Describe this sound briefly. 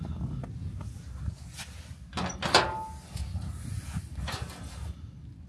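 Upper steel door of a sheet-metal garden smokehouse being opened.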